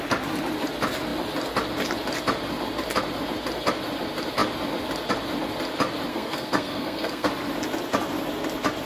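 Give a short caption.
Fellows Type 6A gear shaper running under power: a steady mechanical running sound from its drive and gear train.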